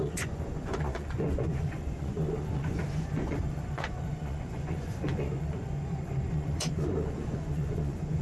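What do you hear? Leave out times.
Running noise of a 24-series sleeper coach heard from inside the cabin: a steady low rumble of wheels on rail with scattered sharp clicks as the wheels pass over rail joints and points.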